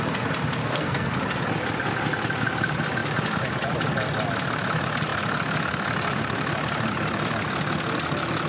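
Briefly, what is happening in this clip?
Vintage Fordson tractor engine idling steadily, with a fast, even firing beat.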